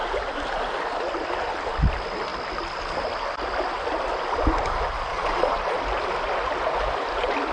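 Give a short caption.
Creek water running steadily.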